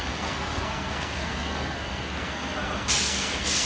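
Street traffic with a steady low rumble of idling bus and vehicle engines, broken near the end by two loud bursts of hissing.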